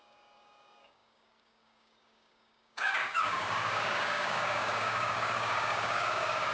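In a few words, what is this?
motorcycle engine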